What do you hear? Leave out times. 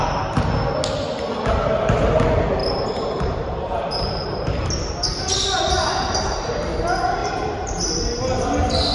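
Pickup basketball on a hardwood gym floor: a basketball bouncing repeatedly as it is dribbled, sneakers squeaking, and players calling out, all echoing in a large gym.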